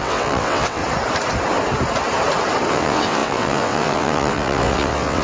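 Steady rushing of a mountain river over stones, with faint sharp knocks of a sickle blade splitting kindling about once a second.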